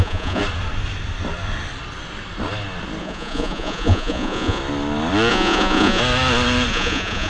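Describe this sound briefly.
1996 Kawasaki KX250's single-cylinder two-stroke engine at race pace, revving up and falling away over and over as the rider shifts and rolls off for corners. A constant low wind rumble on the microphone runs beneath it.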